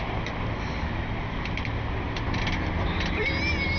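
Catamaran's engine idling with a steady low rumble while the boat holds position on the water, with a few faint ticks over it.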